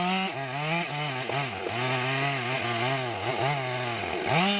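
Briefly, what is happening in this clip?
Stihl petrol chainsaw cutting into a tree trunk, its engine pitch dipping and rising again and again as the chain bites and frees.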